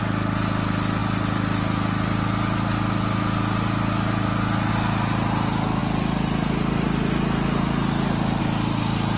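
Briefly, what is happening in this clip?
Cummins Onan P4500i inverter generator's single-cylinder OHV engine running steadily at an even pitch after starting. It runs now that the faulty light indicator module, which had been cutting the spark, has been replaced.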